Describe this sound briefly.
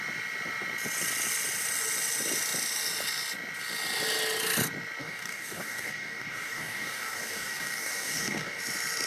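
Wood lathe running with a steady motor whine while a hand-held turning tool scrapes and cuts the spinning wood, an irregular rasping as shavings come off.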